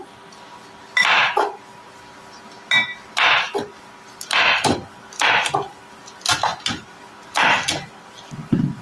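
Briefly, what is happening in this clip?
Chef's knife chopping vegetables (chili, tomato, onion) on a wooden cutting board.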